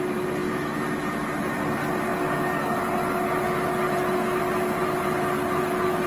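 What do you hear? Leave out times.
Automatic glue-lamination napkin tissue machine running at production speed: a steady, dense machine noise from its motors and rollers, with a few held hum tones over it.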